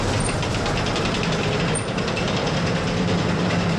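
Ford Maultier half-track's V8 engine running with a steady low drone, while its steel tracks clatter in a quick, even rhythm as the vehicle moves.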